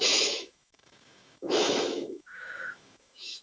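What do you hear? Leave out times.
A person breathing slowly and deeply close to the microphone while holding a stretch.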